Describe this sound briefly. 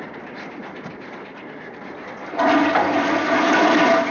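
Steam train running.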